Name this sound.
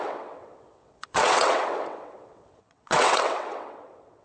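pistol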